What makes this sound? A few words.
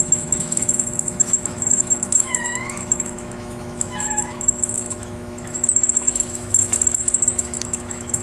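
kitten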